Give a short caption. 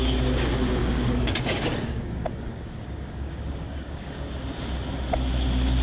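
Heavy diesel truck engines working hard up a bridge incline and passing close by, over steady road traffic.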